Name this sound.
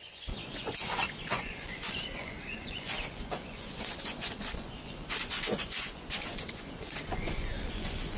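parchment paper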